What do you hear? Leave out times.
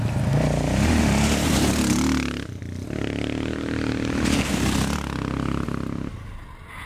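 Single-cylinder off-road motorcycle running along a dirt track.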